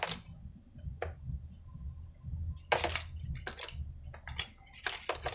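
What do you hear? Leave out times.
Small metallic clicks and taps of a screwdriver working the screws of a Walbro chainsaw carburetor, with small parts handled and set down.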